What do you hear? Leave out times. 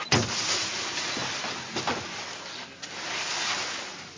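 Covers being lifted off a steaming clambake pit: steam hissing out in two long rushes, with rustling and several sharp knocks and clunks against the steel pit walls.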